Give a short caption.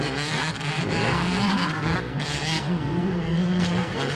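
Several 50cc two-stroke mini dirt bike engines racing, the buzzing whine rising and falling again and again as the riders open and close the throttle and shift.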